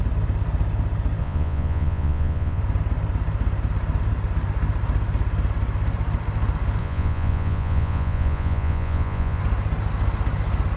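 Tractor engine running steadily with a fast, even low pulse.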